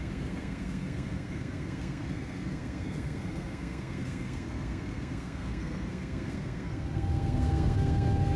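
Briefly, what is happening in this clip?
Jet airliner engines, a steady rumble.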